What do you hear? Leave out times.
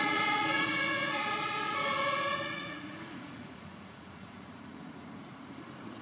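German fire engine (HLF 10) passing with its two-tone siren switched on, alternating high and low tones.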